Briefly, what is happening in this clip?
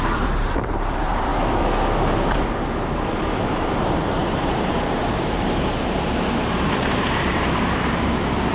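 Steady highway traffic noise of vehicles and trucks running on a bridge.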